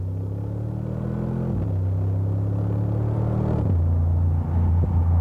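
Mercedes-AMG G 63's twin-turbo V8 accelerating through the gears. The engine pitch climbs and drops at two upshifts, about one and a half and three and a half seconds in, then holds low and steady while the sound grows louder.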